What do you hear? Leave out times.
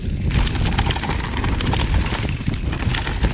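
Wind rushing over an action camera's microphone while riding a mountain bike downhill, with the tyres rolling and the bike rattling over a rocky, leaf-strewn trail.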